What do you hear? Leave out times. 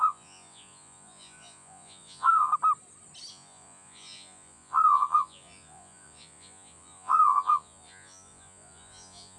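Zebra dove calling.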